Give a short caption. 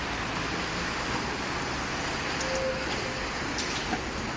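A Tatra T3 tram running past on a curve: steady rumble of wheels and motors on the rails.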